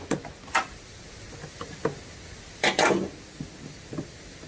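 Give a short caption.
Irregular small clicks, taps and knocks of a hand tool working at the seat-sensor fitting in a riding mower's plastic fender.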